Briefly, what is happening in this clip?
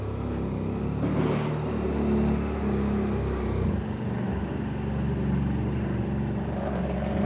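BMW F800GS parallel-twin engine running as the motorcycle pulls away and rides slowly, its revs rising and falling with throttle and gear changes.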